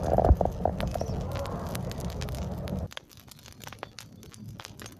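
Open wood fire crackling under a steel pan, with many sharp irregular pops. A duller background noise under the pops drops away about three seconds in.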